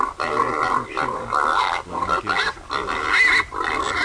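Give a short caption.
A hog call sounding.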